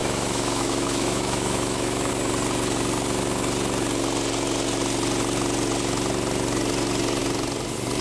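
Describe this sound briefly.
Woodland Mills HM126 portable band sawmill running steadily under load, its gas engine driving the band blade through a pine log.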